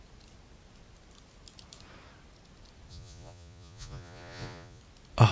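Computer keyboard being typed on: scattered light key clicks, with one much louder thump near the end.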